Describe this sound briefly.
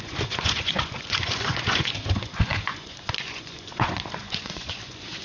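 Paper and plastic packaging handled by hand: irregular crinkling and rustling of a padded mailer and blister-pack cards, with a few sharp clicks along the way.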